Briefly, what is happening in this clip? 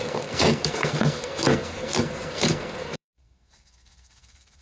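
A large lump of thick slime being kneaded and squeezed by hand in a glass bowl, with rapid, irregular clicks and pops from trapped air.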